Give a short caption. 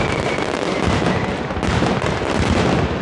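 Mascletà: strings of masclet firecrackers going off in dense, rapid chains of bangs.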